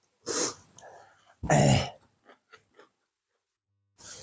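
A person coughing and clearing the throat in three short, loud bursts, with faint mouth clicks between them.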